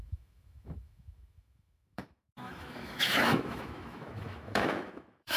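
Fireworks going off: a rushing hiss of rockets from about two and a half seconds in, a sharp crack about four and a half seconds in, and a loud burst at the end.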